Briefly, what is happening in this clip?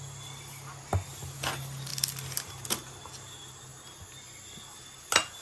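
Handling noise from a compact camera with a clip-on wide-angle lens adapter being turned in the hands.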